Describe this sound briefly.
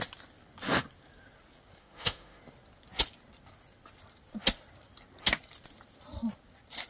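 Bundled straw broom sweeping a plastic ground sheet.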